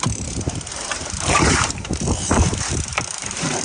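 A trolling reel being cranked and gear handled in a boat while a fish is brought in: irregular clicks and knocks with rustling, and a louder rush about one and a half seconds in.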